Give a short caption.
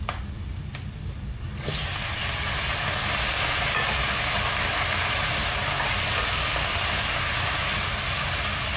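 Onions frying quietly in a pan, with a couple of clicks from the wooden spoon.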